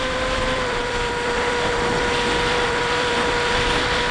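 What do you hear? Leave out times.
Bixler 1's brushless electric motor and pusher propeller whining.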